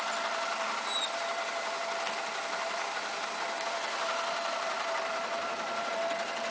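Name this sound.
bus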